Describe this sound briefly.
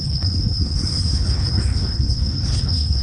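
Insects trilling in one steady, unbroken high-pitched tone, over a constant low rumble.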